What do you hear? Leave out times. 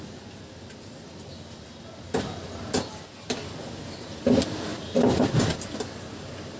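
Scattered clicks and knocks of wire leads being handled and connected on a wooden board.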